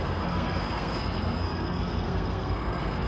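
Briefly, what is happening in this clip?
GO Transit diesel locomotive engine running with a steady low rumble.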